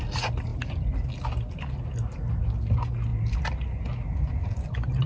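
Close-up eating sounds: chewing, with irregular small clicks and scrapes of a plastic fork working food in a takeout bowl. A low steady hum runs underneath.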